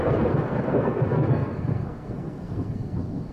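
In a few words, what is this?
thunder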